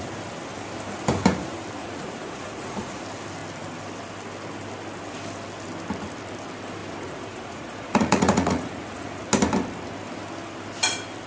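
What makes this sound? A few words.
spatula stirring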